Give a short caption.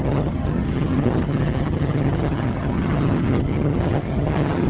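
Motorcycle engine running under load, its revs rising and falling again and again, over wind and road noise.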